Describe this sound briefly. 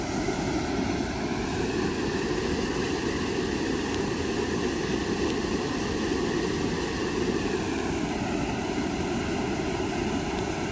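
Steady, loud rush of flowing water, a continuous noise with no distinct strokes or tones.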